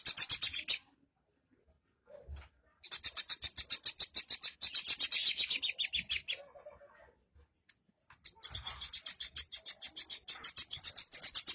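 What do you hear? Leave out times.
Fledgling songbird begging for food as it is spoon-fed.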